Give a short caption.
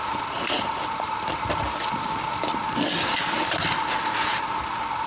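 A small metal LED flashlight being handled over its box: a few sharp clicks and light knocks.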